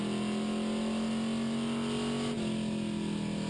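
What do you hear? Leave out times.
Dare Stock race car's engine heard from inside the cockpit at racing speed.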